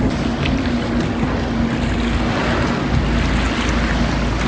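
Steady low drone of a boat's engine, mixed with wind and the wash of choppy water.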